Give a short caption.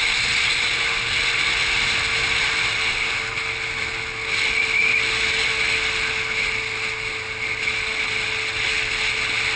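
Scooter riding at road speed: wind rushing over the microphone with the scooter's engine running steadily underneath, and gusts of low buffeting now and then.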